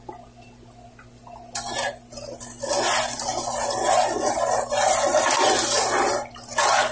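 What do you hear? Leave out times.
A spoon stirring sugar syrup with cardamom pods in a non-stick pan: the liquid swishes while the spoon scrapes and knocks against the pan.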